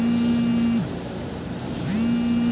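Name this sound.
machine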